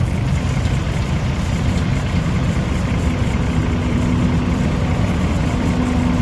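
John Deere combine harvester running as it threshes sorghum: a steady, loud low engine and machinery noise, with a steady hum coming in about halfway through as the machine passes close.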